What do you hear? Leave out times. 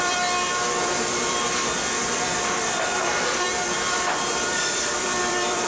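A 1976 Newman M68 electric planer and trim saw running steadily as boards feed through. The machine gives a constant hum of several steady pitches over a high hiss.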